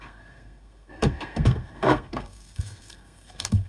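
Card stock being handled and positioned on a guillotine paper trimmer: a scattering of short clicks and knocks, about six of them.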